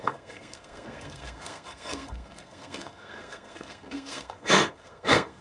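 Shop rag rubbed over the oiled cast iron casting around the tap to wipe away cutting oil: soft rustling and scraping, then two loud swishes about half a second apart near the end.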